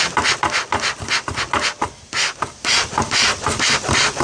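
Bee smoker's bellows pumped fast, a quick run of short puffs of air at about four a second with a brief pause about two seconds in, fanning the fuel to get the smoker going.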